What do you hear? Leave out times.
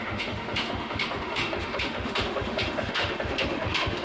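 Engine driving a village flour mill (chakki), running steadily.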